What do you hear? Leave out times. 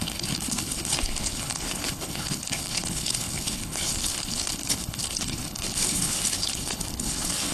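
Wood campfire crackling and popping under a pan.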